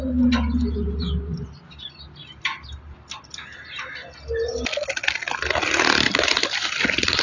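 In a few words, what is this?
water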